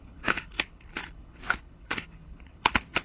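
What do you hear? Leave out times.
Paper instruction sheet being handled and folded by hand.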